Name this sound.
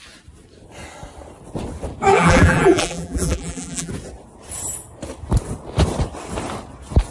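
bleep and thuds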